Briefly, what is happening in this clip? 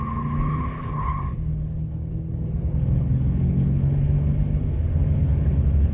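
Car engine revving up as the vehicle pulls away from a stop.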